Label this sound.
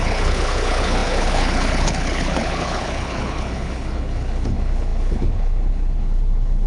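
truck engine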